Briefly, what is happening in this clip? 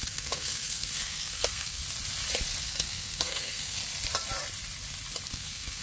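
Red snapper sizzling in hot oil in a metal wok, a steady sizzle.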